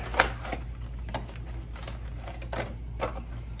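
Light, irregular clicks and taps, about half a dozen, from crackers being handled and set out beside a fruit platter.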